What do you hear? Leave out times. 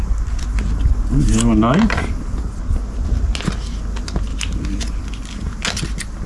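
Opening a can of Spam and handling the meat and packaging by hand: a run of small clicks, crinkles and scrapes.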